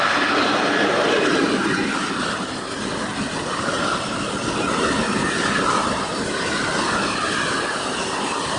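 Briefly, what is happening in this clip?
Freight train of tank wagons passing close by behind an SNCF Fret electric locomotive: steady rumble and clatter of wheels on the rails.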